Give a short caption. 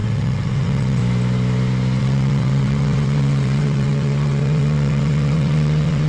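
Yamaha MT-09's three-cylinder engine through an Akrapovic aftermarket exhaust, accelerating.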